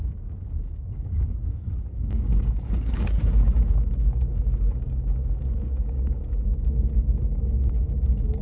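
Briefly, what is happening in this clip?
Road noise inside a moving car's cabin.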